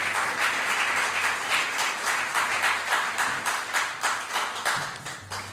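Audience applauding, the clapping thinning into scattered claps and dying away near the end.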